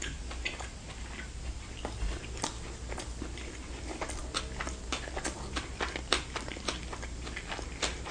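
Close-miked chewing of a blackened mahi mahi fish taco with cabbage slaw in a flour tortilla: faint, with many small scattered mouth clicks and light crunches.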